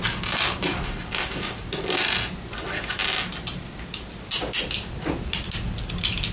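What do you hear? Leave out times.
Small plastic Lego pieces clicking and clattering as they are handled and pressed together: an irregular string of sharp clicks and rattles.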